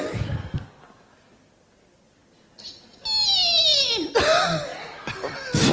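Audience laughter: after a near-quiet second or two, a high-pitched laugh with a falling pitch breaks out about three seconds in, followed by more laughing.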